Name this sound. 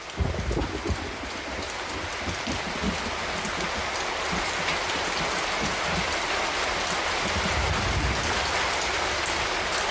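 rain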